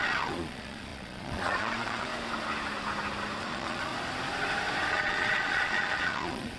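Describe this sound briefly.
Maruti Suzuki Alto 800's small three-cylinder petrol engine revved hard while the front wheels spin in deep mud: the car is stuck and being pushed.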